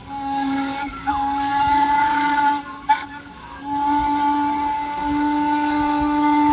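Steam locomotive whistle blowing two blasts: one of about two and a half seconds, a break of about a second, then a longer blast still sounding at the end, over a hiss of steam. A sharp click falls in the break between the blasts.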